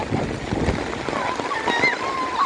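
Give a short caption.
Heavy rain falling steadily.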